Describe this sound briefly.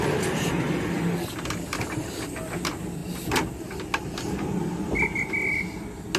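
Narrow-gauge steam locomotive passing close by.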